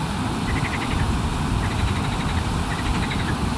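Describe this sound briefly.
Water rushing steadily over a river weir and through the rapids below it, with short runs of rapid chirps repeating several times through it.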